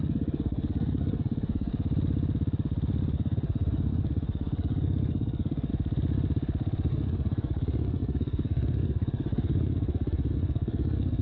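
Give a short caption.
Off-road motorcycle engine running steadily.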